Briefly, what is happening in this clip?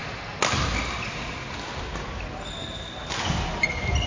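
Badminton rally sounds.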